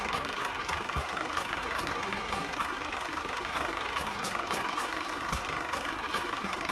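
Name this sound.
motor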